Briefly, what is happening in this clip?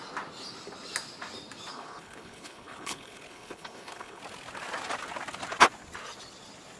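Small hand tools scraping and picking at a carved wooden lure.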